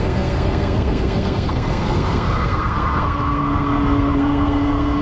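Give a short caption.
Racing kart engine at race pace.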